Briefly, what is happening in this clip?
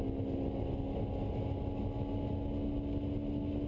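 Honda S2000's engine through a Mugen exhaust, heard from inside the cabin at track speed. Its pitch sinks and rises with the throttle, climbs.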